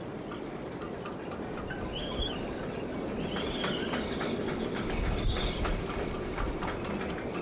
stormy day (force 7-8), wind blows through the riggings of the ships
the city, the country & me: june 13, 2013
Woudsend, The Netherlands, 13 June 2013